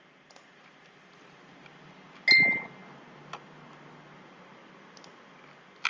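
A few faint, scattered computer mouse clicks. About two seconds in there is one louder short knock with a brief ringing tone.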